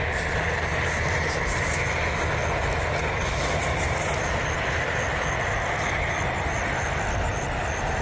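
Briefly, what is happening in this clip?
Steady outdoor background in an open field.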